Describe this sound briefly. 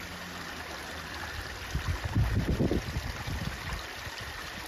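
Small rocky creek running and trickling steadily, fed by fresh rain runoff.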